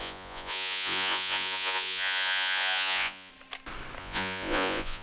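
A hand ratchet clicking and metal tools clinking while bolts are undone on a stripped-down BMW V8 engine. There is a cluster of quick clicks at the start, a couple of seconds of steady hissing noise in the middle, and more clicks and clatter near the end.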